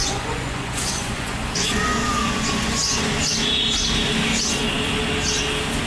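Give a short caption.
Outdoor ambience of birds chirping.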